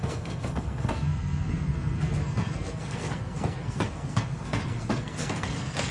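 Forge shop din: a steady low machine rumble with frequent sharp metallic knocks, from a power hammer and metal being handled.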